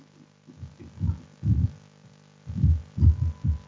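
Chalkboard eraser wiped across a chalkboard in a run of uneven strokes, each a dull, low thump, about two a second.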